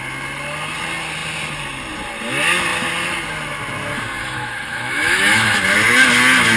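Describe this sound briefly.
Supercharged Arctic Cat M8 800 two-stroke snowmobile engine revving up and down with the throttle while climbing in powder.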